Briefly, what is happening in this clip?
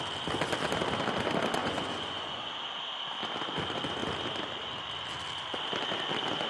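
Large fireworks display: dense, continuous crackling and popping from many shells and fountains, swelling and easing in waves, with a steady high-pitched tone running underneath.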